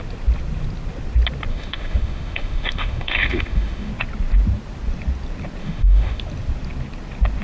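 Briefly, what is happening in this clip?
Muffled underwater sound through a GoPro's waterproof housing: irregular low thumps of moving water against the housing.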